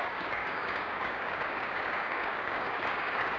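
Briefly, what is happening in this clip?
An audience applauding steadily: many hands clapping in a dense, even ovation.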